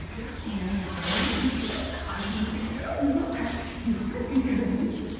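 Indistinct voices in a large echoing hall, with a few light taps or footfalls, the sharpest about four and a half seconds in.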